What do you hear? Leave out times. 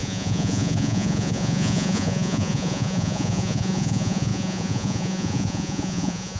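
Steady high insect drone with a few short bird chirps and two sharp clicks.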